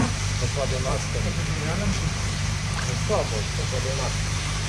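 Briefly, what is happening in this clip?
Steady low hum of a motor running, with faint voices in the background.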